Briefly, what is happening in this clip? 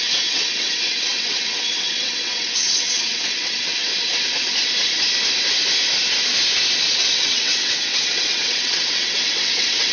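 Empty covered hopper cars of a grain train rolling past: a loud, steady noise of steel wheels on rail.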